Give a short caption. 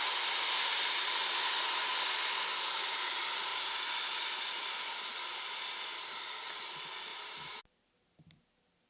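Venturi compressed-air cleaning gun running in vacuum mode, sucking up grit.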